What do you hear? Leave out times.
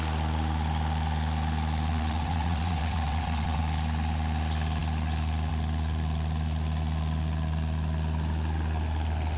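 Cessna 172's piston engine and propeller running under power, a steady low drone.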